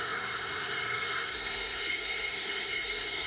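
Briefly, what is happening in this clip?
Small handheld hot-air gun running steadily, its fan motor giving a continuous whine as it blows hot air onto a tablet screen to soften the adhesive.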